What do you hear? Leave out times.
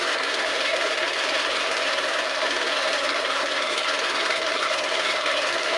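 Belt-driven two-cylinder piston air compressor running steadily, its pump turned by a 1.5 kW three-phase electric motor; the sound holds an even pitch and level with no stops or changes.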